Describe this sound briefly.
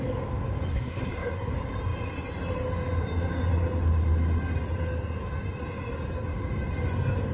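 CSX double-stack intermodal freight train rolling past at speed: a continuous rumble and clatter of wheels on rail, with a steady high ringing tone over it.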